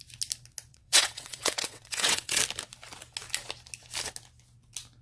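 Foil wrapper of a Pokémon Sun & Moon booster pack crinkling and being torn open by hand: a run of sharp crackles, densest in the middle.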